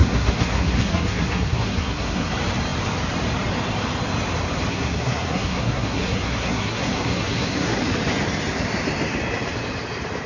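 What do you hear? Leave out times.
Freight train of autorack cars rolling past.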